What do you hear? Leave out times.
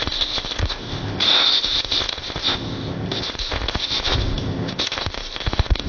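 Stick (shielded metal arc) welding on a steel C-channel: the electrode's arc crackles and sputters steadily, over a low hum.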